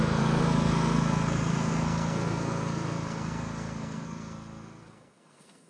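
Engine of a small wide-tyred off-road vehicle running steadily as it drives, fading out over a couple of seconds and cutting off about five seconds in. Then near quiet with a couple of faint small knocks.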